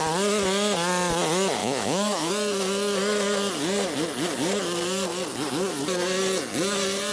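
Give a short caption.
A small gasoline engine of outdoor power equipment runs loud and steady, its pitch wavering as the load changes.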